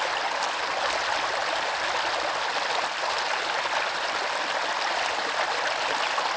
Soundscapes > Nature
Babbling brook 2
The sound of a stream in northern Sweden flowing quite heavily.
brook, nature, relaxing